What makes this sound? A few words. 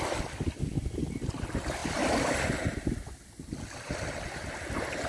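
ocean waves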